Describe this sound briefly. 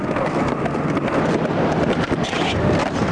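Skateboard wheels rolling on concrete, broken now and then by sharp pops, clacks and landings as skaters do tricks on ledges and curbs.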